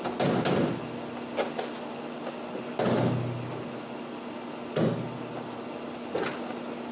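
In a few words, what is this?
tailgate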